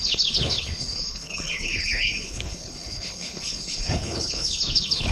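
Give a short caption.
Rural dawn ambience.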